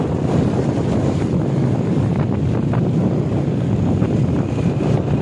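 Steady wind rush on the microphone of a moving vehicle, with a low engine drone and the hiss of heavy rain and tyres on a wet road.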